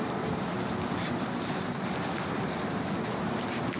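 A German Shepherd's claws faintly clicking and scuffing on concrete as it walks, over a steady outdoor background hiss.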